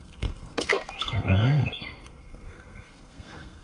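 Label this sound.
thunder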